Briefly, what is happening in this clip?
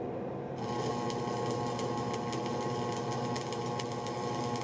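Electric welding arc crackling and buzzing steadily.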